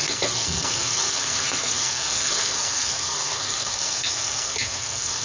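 Onion-tomato tadka sizzling steadily in hot oil in a metal kadhai while it fries until the tomatoes break down. A few sharp clicks of a steel ladle stirring against the pan come near the start and again about four and five seconds in.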